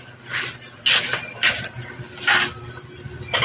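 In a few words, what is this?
spatula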